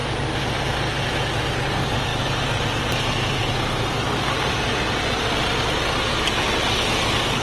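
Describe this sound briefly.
Freightliner 122SD dump truck's diesel engine running steadily under way, with tyre and wind noise.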